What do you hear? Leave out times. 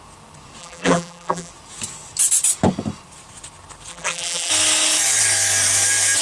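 A few light clicks and knocks.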